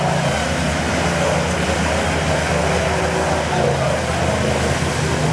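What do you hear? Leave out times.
Pickup truck's engine running hard and steady at high revs, with its tyres spinning and churning through deep mud.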